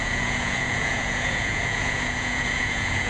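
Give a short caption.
Steady machinery drone with a constant high-pitched whine and a low rumble underneath.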